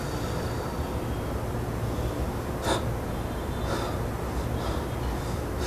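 A man breathing hard and gasping, with several short, sharp breaths in the second half, over a steady low rumble.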